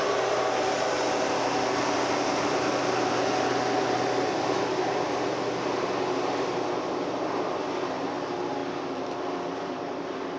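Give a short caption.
Union Pacific autorack freight train rolling by: the steel wheels rumble steadily on the rail, and a rear-end diesel locomotive passes.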